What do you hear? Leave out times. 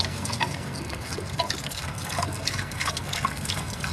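Water dripping and splashing in quick irregular drops as a car's cooling system is flushed: water poured into the radiator runs out through an opened hose. A steady low hum runs underneath.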